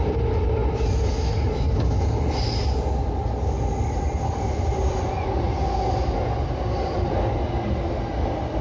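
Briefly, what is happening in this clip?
E231-series electric commuter train running on the rails, heard from inside the driver's cab: a steady rumble of wheels on track with faint whining tones and short high wheel squeals.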